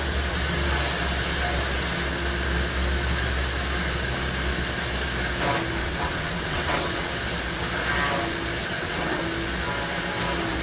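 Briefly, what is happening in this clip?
Steady hiss of room tone.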